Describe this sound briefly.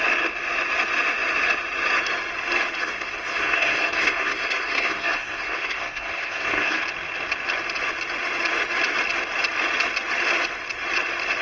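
Ultralight aircraft's engine and propeller droning steadily in flight, mixed with the rush of wind through the open cockpit.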